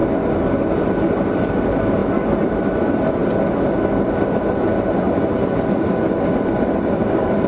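Boeing 737-800's CFM56-7B jet engines running at taxi power, heard inside the cabin over the wing: a steady rumble with a few steady whining tones on top as the airliner taxis.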